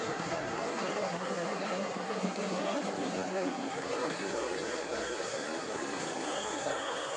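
Speedway motorcycles racing as a pack, their 500 cc single-cylinder methanol engines running at high revs, with the pitch rising and falling a little through the bends. A thin high tone joins in near the end.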